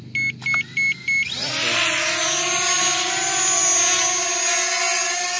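Four short beeps, then a JJRC X12 Aurora quadcopter's brushless motors spin up with a rising whine about one and a half seconds in as it auto-takes off. The motors then settle into a steady propeller hum while it hovers.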